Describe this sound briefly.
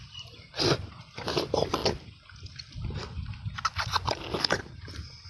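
Wet slurping and biting as tender palmyra fruit (ice apple, nungu) is eaten, the watery jelly flesh sucked out of the fruit's kernels.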